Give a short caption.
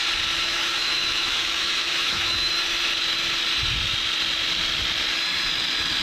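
Small handheld cordless power tool run against a fibreglass boat hull, a steady high whine.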